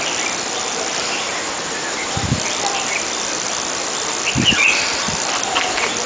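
Steady high insect chirring, with two soft low thumps and a few light ticks in the second half.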